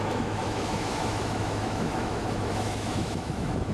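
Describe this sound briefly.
Somerset & Dorset Joint Railway 7F 2-8-0 steam locomotive 53808 pulling away and passing close by with its train. Loud steam hiss from the open cylinder drain cocks comes and goes over a continuous rumble, with knocks and the clatter of wheels on rail joints as the locomotive and coaches go past.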